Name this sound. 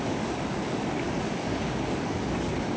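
river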